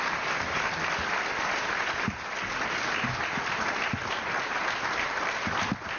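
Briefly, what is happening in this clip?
Audience applauding steadily, a roomful of people clapping.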